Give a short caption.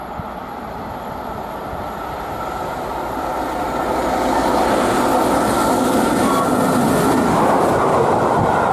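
Peppercorn A1 Pacific steam locomotive 60163 Tornado and its train passing at speed.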